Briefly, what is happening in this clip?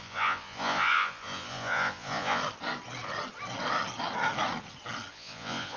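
Japanese macaques screaming in a fight.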